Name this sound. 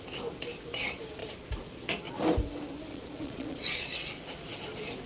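spoon stirring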